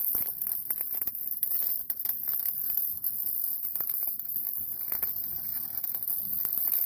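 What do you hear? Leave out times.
Electric arc welding on a truck's steel exhaust pipe: the arc crackles steadily with irregular sharp pops.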